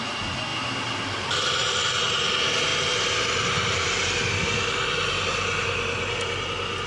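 Radio-controlled model Mercedes-Benz tipper truck driving, its motor and drive running with a steady whine. The sound jumps louder and higher about a second in.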